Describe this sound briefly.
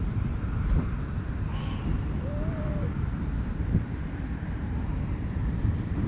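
Wind buffeting the camera microphone, a steady low rumble.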